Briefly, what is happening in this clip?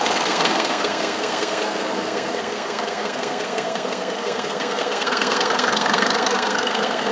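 An engine running steadily, with a dense, even hum.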